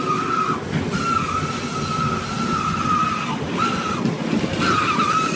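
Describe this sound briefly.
Model railway locomotives running on the track: a steady rattling rumble from the wheels and mechanism, with a high squeal that keeps breaking off and coming back.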